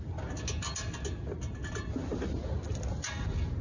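Light clicks and scrapes of nuts being unscrewed by hand from a metal engine cover plate, with one sharp click a little past three seconds in.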